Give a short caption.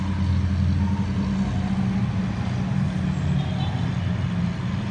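Engines of a slow-moving line of sports cars and motorcycles making a steady low drone that barely changes pitch.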